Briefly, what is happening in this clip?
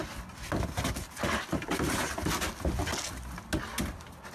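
A chocolate Labrador worrying a cardboard box: irregular crumpling, flapping and scraping of cardboard dragged over stone paving, with sharp knocks and scuffs here and there.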